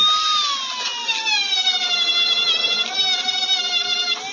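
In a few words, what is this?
rotary tool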